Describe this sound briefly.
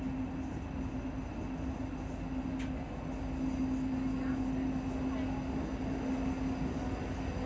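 Class 334 Juniper electric multiple unit under way, heard from inside the carriage: a steady hum from the traction motor cooling fans over rumbling wheel and track noise.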